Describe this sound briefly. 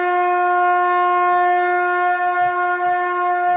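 A conch shell (shankh) blown in one long, steady, unbroken note.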